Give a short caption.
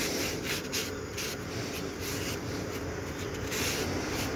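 Cloth rag rubbing wood stain onto a small wooden box, a run of short, uneven wiping strokes.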